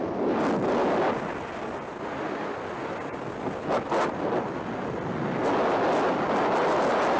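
Rushing wind of skydiving freefall blasting over a body-worn camera's microphone, with sharp gusts about four seconds in, growing louder near the end.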